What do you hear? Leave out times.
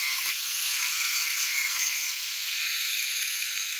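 Angle grinder grinding a steel knife blade.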